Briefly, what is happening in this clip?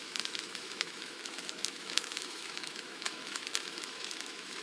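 Chicken and green onion skewers sizzling on a wire grill over an open fire, with a steady hiss and frequent sharp crackles and pops.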